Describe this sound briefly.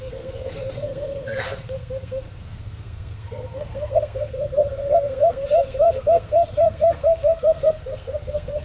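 Caged decoy alimokon doves calling: long strings of rapid, low hooting notes, one string after another, with two louder strings that rise a little in pitch.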